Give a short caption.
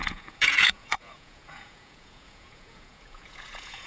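Handling noise of a GoPro action camera.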